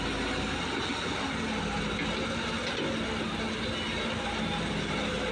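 Hyundai wheeled excavator's diesel engine running steadily under load while it dumps sand and swings its bucket back to dig. A few sharp knocks come near the middle.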